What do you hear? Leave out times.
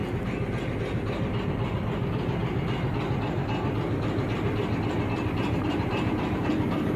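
Diesel locomotive's engine running steadily, a loud continuous rumble with fast, even low pulsing, heard up close beside the underframe.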